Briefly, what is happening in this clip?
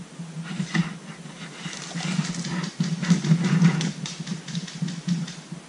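Rustling, scuffing and knocking as someone moves through forest undergrowth carrying the camera.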